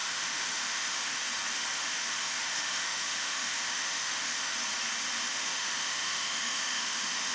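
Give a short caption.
Cordless drill drilling a hole into the steel bearing race inside a Freelander 2 rear differential casing. Two short blips of the trigger come first.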